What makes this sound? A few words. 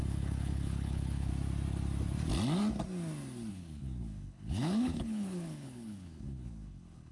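car exhaust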